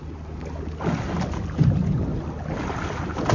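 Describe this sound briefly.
Fishing boat at sea.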